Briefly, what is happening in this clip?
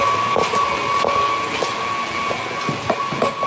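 Footsteps and handling knocks from a handheld camera carried away from a running stand mixer, whose steady whine fades as the camera moves off.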